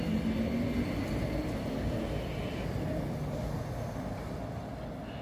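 Electric tram pulling away past the camera. Its traction motors whine, rising in pitch over the first second, and its running noise slowly fades as it moves off.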